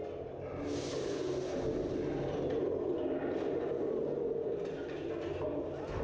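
Expedition Everest roller coaster train running along its track, a loud steady rumble with a rush of hiss about half a second in.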